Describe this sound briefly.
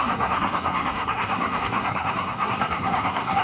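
Model steam locomotive's DCC sound decoder chuffing in a fast, steady rhythm as it hauls a goods train.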